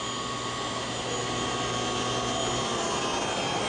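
SawStop cabinet table saw running with its blade spinning freely and no wood being cut: a steady motor-and-blade whine after start-up.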